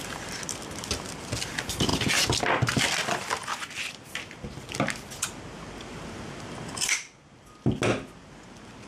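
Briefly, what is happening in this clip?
Handling sounds of jute twine being worked by hand: intermittent rustling and snipping.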